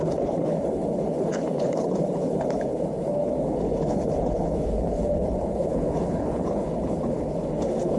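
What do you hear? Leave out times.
Steady muffled outdoor rumble picked up by a GoPro action camera.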